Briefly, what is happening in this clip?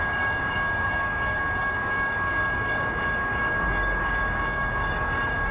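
Railroad crossing warning bell ringing continuously while the crossing is activated.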